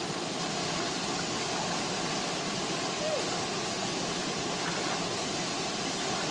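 Steady rushing of a small waterfall and stream water pouring into a rock pool, an even noise that does not change.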